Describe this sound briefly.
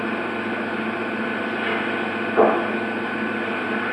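A few short knocks on a wooden stage.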